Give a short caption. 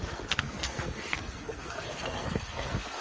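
Wind buffeting the microphone, an uneven low rumble.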